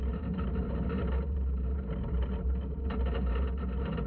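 A wooden roller coaster train running at speed along steel-capped track. Its wheels make a loud, continuous low rumble with frequent irregular clacks.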